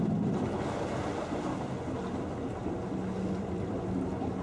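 Water bus (vaporetto) under way: a steady engine hum with the wash of the canal water and wind on the microphone.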